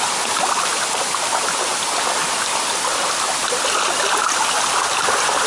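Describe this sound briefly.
Lake water lapping faintly against ice-covered shoreline rocks.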